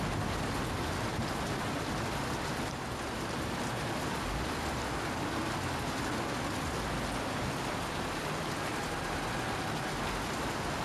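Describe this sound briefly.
Heavy rain pouring down steadily, a dense even hiss of rain hitting the road and surroundings.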